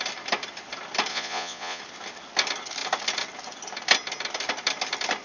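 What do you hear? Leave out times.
A hamster gnawing on the wire bars of its cage: a rapid, irregular clicking and rattling of teeth on metal that goes on throughout.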